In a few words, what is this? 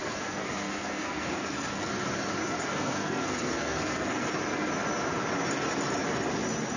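spreading machine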